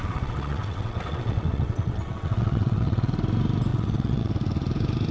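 Motorcycle engine running steadily under way, heard from the riding bike, a little louder from about two seconds in.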